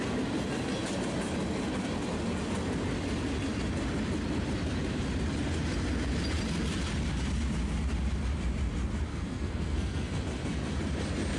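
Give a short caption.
Freight cars of a Union Pacific mixed freight train rolling past on the rails.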